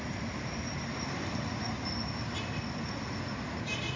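Steady road traffic noise from a busy city street, a dense low rumble of passing cars, with a brief high squeak near the end.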